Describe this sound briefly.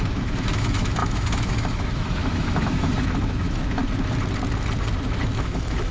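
Excavator diesel engine running steadily with a deep, even rumble, with a few faint clicks over it.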